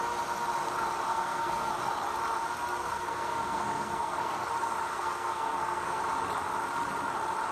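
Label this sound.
motor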